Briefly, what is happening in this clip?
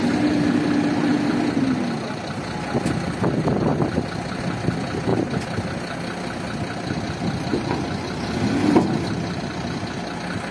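Heavy diesel engines of a loaded truck and a CAT backhoe loader running.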